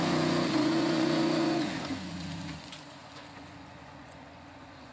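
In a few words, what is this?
buggy engine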